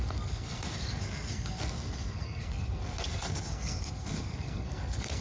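Rustling and a few sharp snaps from someone moving through woodland undergrowth and picking plants, over a steady low rumble.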